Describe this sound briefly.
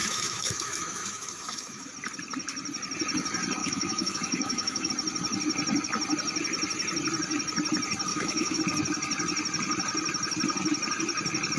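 Water running steadily from an outdoor pipe spout.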